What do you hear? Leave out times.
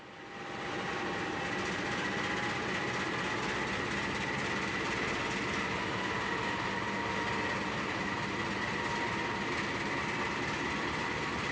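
Diesel-electric locomotive of the CC206 class running with a steady drone.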